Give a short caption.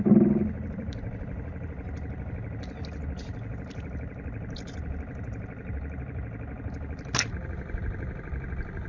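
Low steady rumble of a small boat out on open water, with scattered light clicks and knocks as a fishing hand line is hauled and handled.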